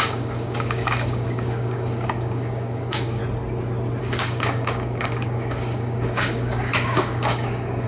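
Scattered light clicks, taps and rustles of seasoning containers being handled and poured into a large stockpot of water, with one sharper click a little under three seconds in, over a steady low hum.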